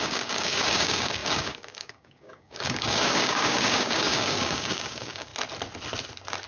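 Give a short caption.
Crinkling and rustling of a cereal box's plastic bag liner being handled, in long stretches with short pauses between them.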